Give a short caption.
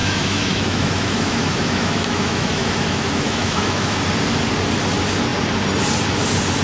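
Automatic TIG seam welding machine welding: a steady hum and hiss from the welding arc and power source over workshop noise.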